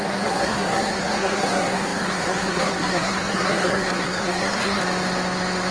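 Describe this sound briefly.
Electric motor and propeller of an FPV aircraft heard through its onboard camera's microphone.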